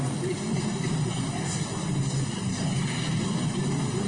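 Indistinct murmur of many voices and movement in a large parliament chamber, a steady low background hubbub with no single voice standing out.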